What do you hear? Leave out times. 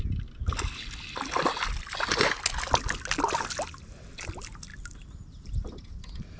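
Water splashing and sloshing against the side of a kayak, with scattered knocks on the hull.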